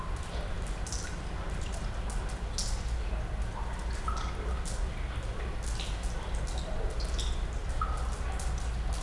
When it flows less J. Basanavičiaus g., Utena, Lithuania - when it flows less
when it flows less
18 October 2018, 13:41